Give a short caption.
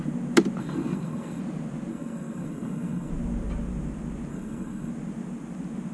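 Laptop keyboard being typed on.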